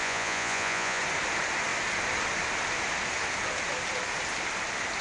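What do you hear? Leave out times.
Heavy rain pouring down steadily, an even hiss with no break.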